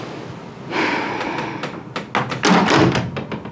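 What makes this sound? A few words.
door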